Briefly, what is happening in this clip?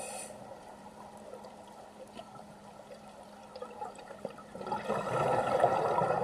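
Scuba diver breathing through a regulator, heard underwater through the camera housing.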